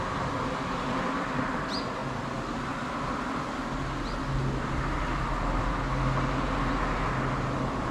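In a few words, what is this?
road traffic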